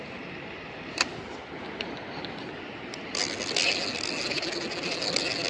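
Tangled fluorocarbon fishing line and reel being handled close to the microphone: a single click about half a second in, then rustling and scraping from about halfway through to the end.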